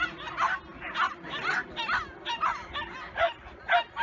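Dog barking in a rapid run of short, high yips, about three a second, while it runs an agility course.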